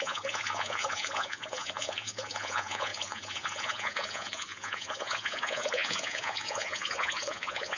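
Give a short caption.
Steady trickling and splashing of water running in a home aquarium with a waterfall feature.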